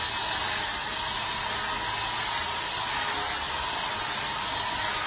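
Cordless angle grinder with a sanding disc running steadily against wood, a high machine whine over a continuous rushing grind.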